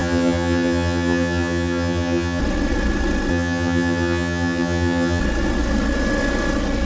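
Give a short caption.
Steady engine and airframe noise of a low-flying survey aircraft in level cruise, an even drone with a thin steady high whine over it.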